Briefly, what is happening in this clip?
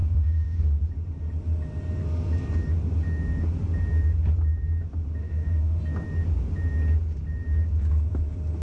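Komatsu PC200 excavator's diesel engine running with a steady low rumble.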